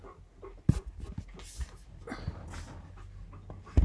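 Low room noise over an open microphone, with a sharp knock about a second in, a few softer ticks, and two short breathy rustles.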